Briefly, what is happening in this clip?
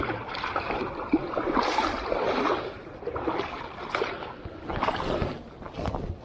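Water splashing and sloshing in uneven bursts.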